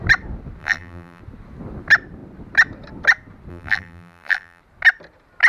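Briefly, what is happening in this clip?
Female green junglefowl calling.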